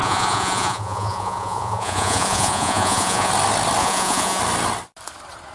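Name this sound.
tractor engine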